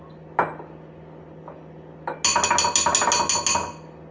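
Spoon beating rapidly against a ceramic bowl while stirring a liquid sauce: a quick run of clinks for about a second and a half in the second half, after a single knock about half a second in.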